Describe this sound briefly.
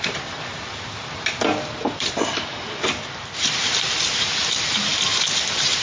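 Small metal clicks and clinks of pliers and a spring hose clamp being worked onto a lawn mower's fuel line at the carburetor.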